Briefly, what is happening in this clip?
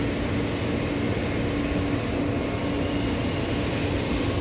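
Inside an Alstom-built R160A subway car in motion: steady running noise of the wheels and car with a constant low hum.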